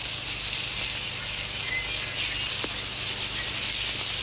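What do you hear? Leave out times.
Woodland birdsong: many small birds chirping and twittering over a steady hiss.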